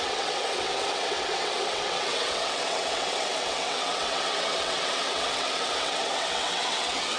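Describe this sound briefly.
BaBylissPRO Nano Titanium Portofino hair dryer running steadily.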